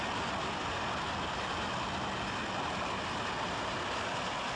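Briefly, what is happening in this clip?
Freight train hauled by an EMD G26C diesel-electric locomotive passing.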